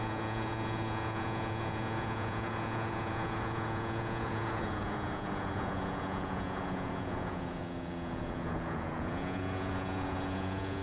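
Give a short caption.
Small two-stroke VéloSolex moped engine running under way.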